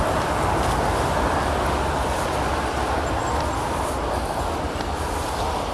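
Steady roar of heavy road traffic on a busy multi-lane highway, an even, unbroken noise with a low rumble underneath.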